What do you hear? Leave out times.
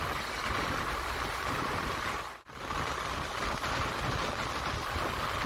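Express train running, heard from on board a passenger coach: a steady rumble of wheels on the rails with rushing air.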